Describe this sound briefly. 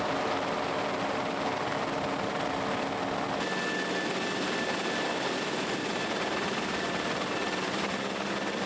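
Loud, steady engine noise from the chasing helicopter and the speedboats running at speed, holding several even tones.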